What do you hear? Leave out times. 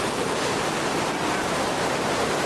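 Water gushing from openings in the concrete walls of a canal lock and cascading over a ledge into the lock chamber: a steady, loud rush of falling water.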